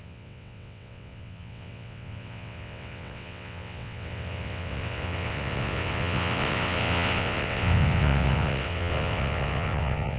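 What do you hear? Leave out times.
An off-road 4x4's engine revving hard under load.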